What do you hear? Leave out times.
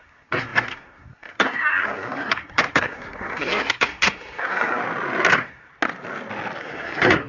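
Skateboarding on asphalt: wheels rolling over the rough surface, with many sharp cracks from tail pops and board landings.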